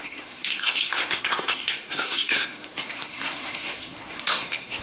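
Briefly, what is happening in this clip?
A person chewing a mouthful of fried oyster po' boy sandwich close to the microphone: many quick, crisp crackles and wet mouth sounds.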